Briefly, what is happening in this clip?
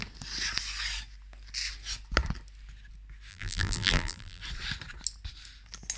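Rustling and scraping handling noise in irregular bursts, with scattered clicks, as the recording phone is moved about and brushes against clothing.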